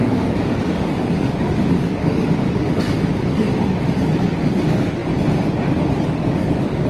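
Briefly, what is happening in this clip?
Freight train of covered wagons hauled by a WAG-5 electric locomotive running through at speed without stopping.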